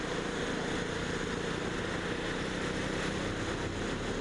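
Motorcycle engine running at a steady cruising speed, under a steady rush of wind and road noise.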